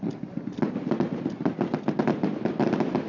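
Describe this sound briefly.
Fireworks display.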